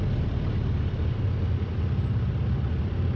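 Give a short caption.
Long-tail boat engine running steadily under way, a loud, even low drone.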